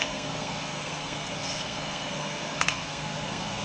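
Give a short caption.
Steady mechanical hum, like a room fan or air conditioner, with a few light metallic clinks of aluminium kulfi moulds and their caps being handled.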